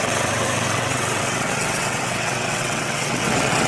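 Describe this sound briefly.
Engine of a MARKO walk-behind tiller running steadily, driving a belt-driven snow blower attachment that is throwing snow.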